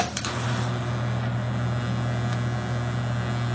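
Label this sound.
TIG welder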